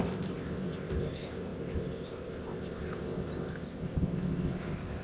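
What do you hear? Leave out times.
A boat motor hums steadily at one pitch, with wind buffeting the microphone.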